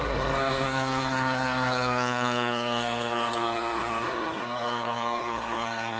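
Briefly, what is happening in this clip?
Engines of radio-controlled scale model airplanes running on a runway. The first engine's note slides gradually lower.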